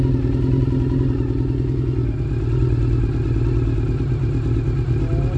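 Liquid-cooled motorcycle engine idling steadily.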